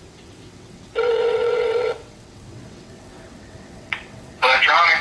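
One ring of a telephone ringing tone over a phone's speakerphone, about a second long, while the call is being transferred. A click follows about three and a half seconds in.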